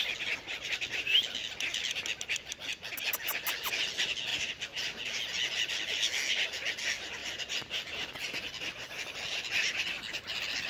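A flock of birds calling and chirping steadily, with a cluster of sharp clicks about two and a half to three and a half seconds in.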